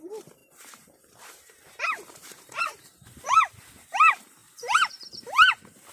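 An animal calling over and over: short, high calls that rise and fall in pitch, about one every 0.7 seconds, starting about two seconds in and growing louder.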